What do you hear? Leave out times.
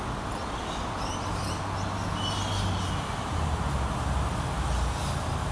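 Railway-station background: a low rumble that swells and fades a few times.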